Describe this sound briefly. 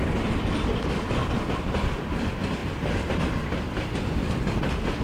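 Freight train wagons rolling past close below, with steel wheels clattering over the rail joints in a continuous clickety-clack.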